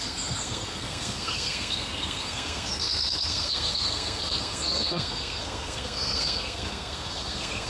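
Small songbirds chirping in woodland, with a quick rapid trill about two and a half seconds in. A single short snap or step sounds about four and a half seconds in.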